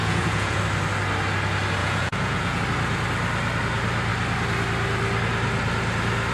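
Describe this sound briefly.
Heavy tracked dozer vehicle's engine running hard under load, its pitch shifting a few times as the revs change.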